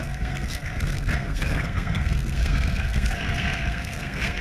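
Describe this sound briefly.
Wind buffeting the camera microphone as a steady low rumble, with a hiss and many scattered crackles and crunches over it.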